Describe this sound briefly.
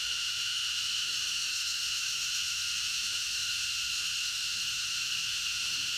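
Loud, steady chorus of insects, a continuous high-pitched buzzing drone that holds unchanged throughout.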